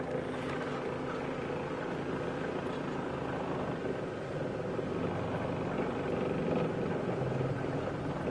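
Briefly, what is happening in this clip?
Car engine and road noise heard from inside the cabin while driving slowly, a steady hum.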